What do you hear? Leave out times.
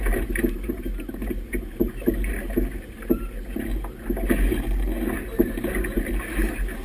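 Wind buffeting the microphone with choppy water slapping against a moving boat's hull in a strong breeze, a steady rumbling, splashing noise.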